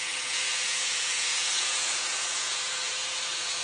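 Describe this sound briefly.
Handheld power tool with an abrasive attachment running continuously, scuffing paint and rust off the car's engine-bay sheet metal.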